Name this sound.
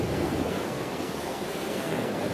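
rushing noise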